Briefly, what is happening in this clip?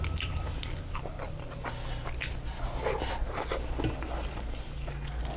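Close-miked chewing and wet mouth clicks of someone eating rice and curry, mixed with the soft squish of fingers working rice on a metal plate, over a steady low hum.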